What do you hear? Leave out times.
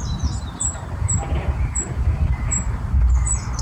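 Small birds chirping and singing.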